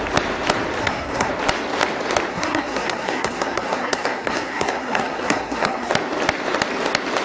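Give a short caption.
A large audience applauding.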